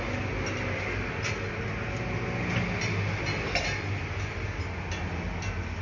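A few sharp clinks of a metal mug and utensils as sliced onion and chopped spring onion are scooped into it, over a steady low hum.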